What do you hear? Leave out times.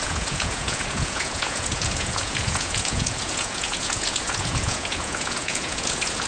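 Steady rain falling, a dense patter of drops.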